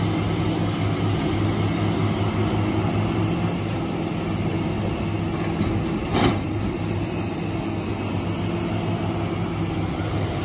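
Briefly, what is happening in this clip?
Diesel engines of a hydraulic excavator and dump trucks running steadily under work.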